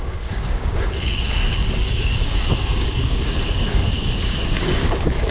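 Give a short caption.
Wind buffeting the microphone of a bike-mounted camera, with the rattle and knocks of a cyclocross bike jolting over a bumpy grass course.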